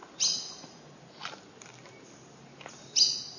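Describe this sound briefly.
Tropical rainforest ambience: a steady high-pitched insect drone.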